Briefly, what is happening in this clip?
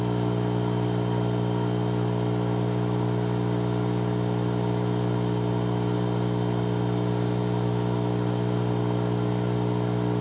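A steady electrical hum with a buzzy stack of even overtones, unchanging in pitch and level.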